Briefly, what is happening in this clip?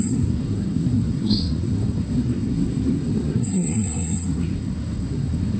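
Wild birds calling faintly.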